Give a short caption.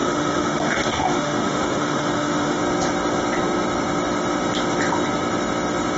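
Fragrance oil being poured from a small glass cup into plastic pitchers of soap batter: a few faint taps and drips over a steady faint hum.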